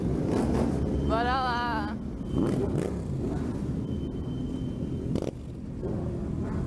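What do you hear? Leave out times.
Several motorcycle engines running at low speed in a group, the nearest being the rider's own Yamaha XJ6 inline-four, the pitch rising and falling as throttles open and close. Voices call out now and then.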